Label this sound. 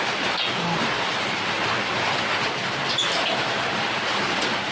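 background noise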